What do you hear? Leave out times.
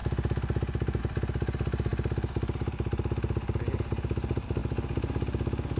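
2017 Honda CRF450R's single-cylinder four-stroke engine idling through a Yoshimura exhaust, a steady, even beat that does not change, as it warms up after a cold start.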